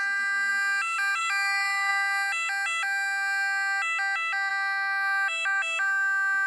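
Ambulance two-tone siren sounding as the ambulance arrives. It holds one pitch for long stretches, broken several times by quick runs of switching between its two pitches.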